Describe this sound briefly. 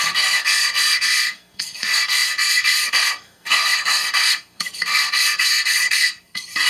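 A valve being hand-lapped into its seat in a 1958 Briggs & Stratton Model 6B aluminum block: a gritty rasping of lapping compound between valve face and seat as the suction-cup lapping stick is twisted rapidly back and forth.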